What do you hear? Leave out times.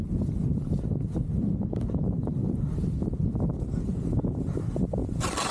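Wind buffeting an action camera's microphone while skiing fast through powder, a dense flickering rumble with scattered small knocks.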